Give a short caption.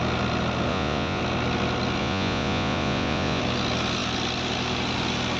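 Tractor diesel engine running steadily under load as it drives a belt-driven wheat thresher. The thresher's spinning drum adds a constant rushing whir over the engine's hum.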